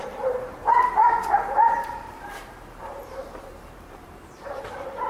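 A dog barking in quick runs of short barks, the loudest run about half a second in and another near the end.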